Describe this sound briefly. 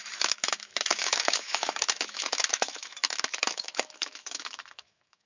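A car tyre crushing crunchy objects on asphalt.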